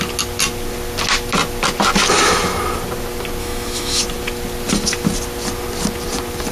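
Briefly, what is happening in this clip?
Scattered small metal clicks and taps as a screwdriver works screws out of a Holley 4000 carburetor's choke housing.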